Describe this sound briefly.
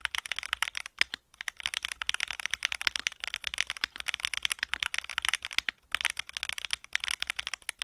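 Continuous fast typing on a mechanical keyboard with KTT Jacaranda linear switches (factory dry-lubed, first batch) in a Cheap60 Pro kit with PC plate, poron foam and PBT keycaps: a dense, even clatter of keystrokes.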